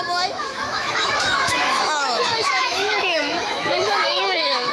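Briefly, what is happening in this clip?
Loud chatter of many children talking and calling out over one another in a school cafeteria.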